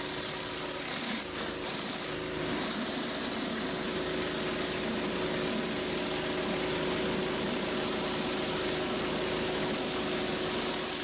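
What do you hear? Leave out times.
Pressure washer engine running steadily under the hiss of water jetting from a 14-inch spinning surface cleaner onto concrete.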